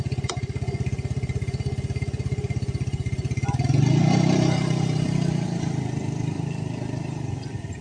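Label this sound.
air rifle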